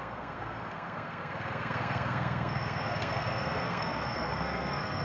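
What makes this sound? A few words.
motorbike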